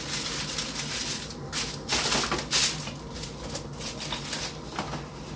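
Plastic wrapping rustling and crinkling as a roll of phyllo dough is unwrapped and handled, with light irregular clicks and knocks, loudest about two seconds in, over a low steady hum.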